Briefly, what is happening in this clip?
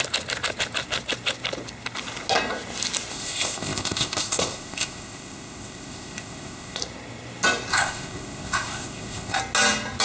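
Handling noise from an opened JBL Go's plastic case and internals: long runs of rapid clicking and scratching as the parts are worked by hand.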